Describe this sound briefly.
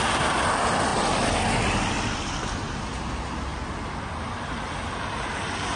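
Cars passing one after another on a wet road.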